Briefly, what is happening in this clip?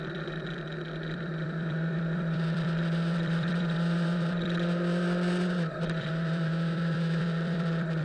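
Motorcycle engine running at highway cruising speed, heard from a camera mounted on the bike.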